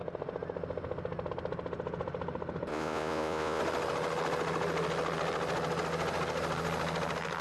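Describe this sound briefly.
Robinson R66 turbine helicopter hovering low and landing, its rotor and turbine running loudly with a fast, even rotor pulse.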